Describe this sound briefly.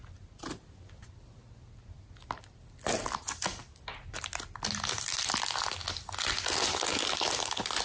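Hands squishing and stretching homemade slime, making sticky crackling and popping sounds.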